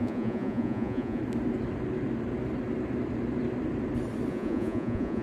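A steady mechanical drone with a constant low hum.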